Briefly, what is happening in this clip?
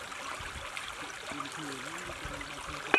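Stream water running steadily.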